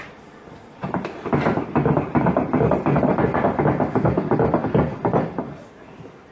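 Steel bench vise being wound by its handle: a fast, dense run of metallic clicks and rattles that starts about a second in and dies away near the end.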